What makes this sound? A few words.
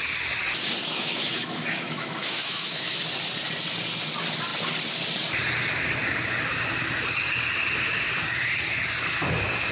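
spray gun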